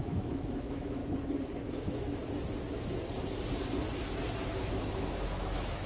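Vaporetto (Venice water bus) engine running steadily under way, heard from on board: an even low rumble with a faint steady hum.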